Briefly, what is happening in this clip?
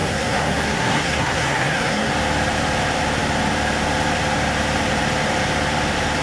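Cessna 152's four-cylinder Lycoming engine and propeller drone steadily, heard from inside the cockpit together with the rush of air over the airframe.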